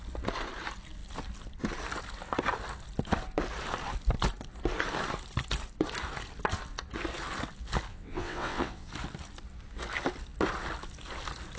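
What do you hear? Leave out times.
Hands mixing chunks of raw giant trevally fish with salt, turmeric and chilli masala: a continuous, irregular wet squishing of the pieces being turned and rubbed together.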